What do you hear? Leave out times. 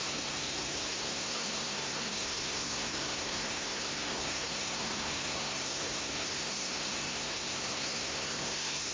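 Nakanishi HTS-1500 air turbine spindle running at 150,000 rpm: a steady loud air hiss with a faint steady whine under it, as a tiny carbide ball end mill cuts hardened steel.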